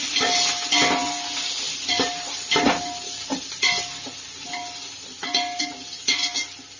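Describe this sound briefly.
Sliced onions and green chillies sizzling in hot oil in an aluminium pot while a ladle stirs them.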